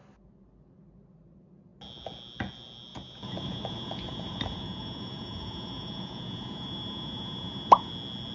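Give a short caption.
Wire whisk stirring pancake batter in a glass bowl, with scraping and light clicks.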